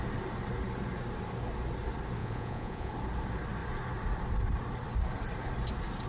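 A cricket chirping faintly and steadily, about two short chirps a second, over a low background rumble. Two soft low bumps come a little past the middle.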